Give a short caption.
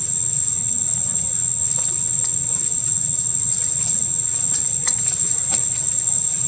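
Insects droning in a steady high-pitched whine over a low steady hum, with a few faint scattered ticks.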